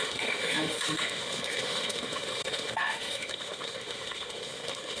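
Thick meat gravy bubbling and sizzling in a pot, with a few soft taps as whole green chillies are slid in from a steel plate. One sharp knock about three seconds in, the plate against the pot; after it the hiss settles to a steady simmer.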